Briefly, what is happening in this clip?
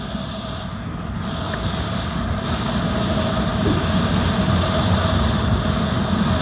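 Steady vehicle engine and road noise heard from a vehicle on the move.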